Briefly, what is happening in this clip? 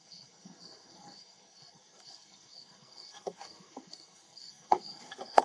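Lion chewing on a warthog carcass, with a few sharp cracks of bone.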